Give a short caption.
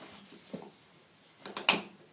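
Pet toucan pecking: irregular taps and scuffs.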